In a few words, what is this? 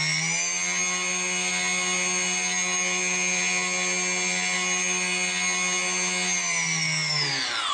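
electric motor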